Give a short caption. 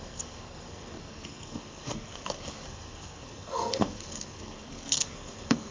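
One-month-old American Curl kittens moving about.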